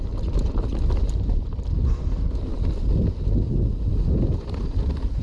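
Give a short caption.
Mountain bike descending a rocky dirt trail at speed: tyres rumbling over dirt and rock under heavy wind noise on the microphone.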